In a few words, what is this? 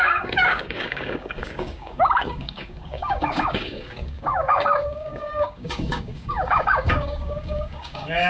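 goat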